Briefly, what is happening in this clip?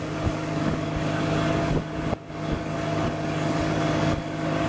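Small motorboat's engine running steadily at an even pitch as the boat cruises, with wind and water noise over the microphone.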